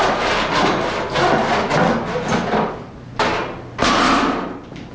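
Hammer blows on wood: a run of strikes in quick succession, then two sharper, louder strikes about three and four seconds in.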